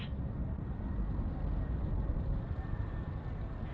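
Steady low rumble of an Atlas V rocket climbing under power, heard from far away, with a faint steady high tone above it.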